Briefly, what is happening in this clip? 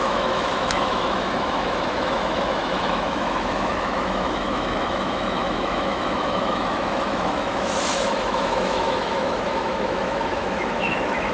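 Steady diesel engine drone from a harbour tug working against a ship's hull, a constant hum over a low rumble.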